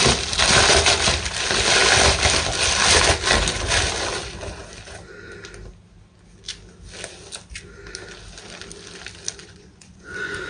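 Crinkly plastic packaging wrap being crumpled and torn open by hand, busy and fairly loud for about four and a half seconds, then dropping to faint occasional rustles and light taps as the item is handled.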